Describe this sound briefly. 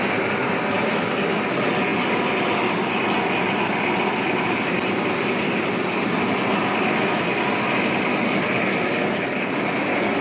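Steady machinery noise of a running core-filled corn puff extrusion line (extruder, cutter and conveyor).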